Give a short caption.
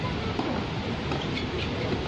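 Tennis ball struck by rackets a few times in a doubles rally, sharp hits over a steady background of outdoor noise and distant voices.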